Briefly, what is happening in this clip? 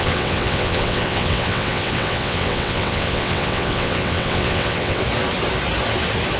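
Thunderstorm rain falling steadily: an even hiss of rain with faint scattered drop ticks.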